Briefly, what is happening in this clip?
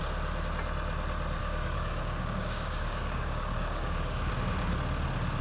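Massey Ferguson 260 tractor's diesel engine labouring under load as it tries to drag a log-laden trolley out of soft ground.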